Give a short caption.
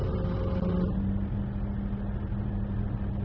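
Mobile crane's engine and hydraulics running steadily while it lifts a concrete retaining-wall block, a low hum throughout.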